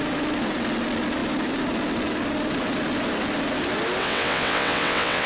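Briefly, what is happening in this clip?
Two drag-racing cars' engines at the starting line, holding a steady pitch while staged.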